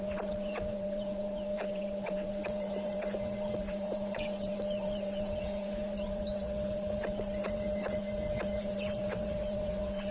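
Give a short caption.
Steady electrical hum carrying two constant tones.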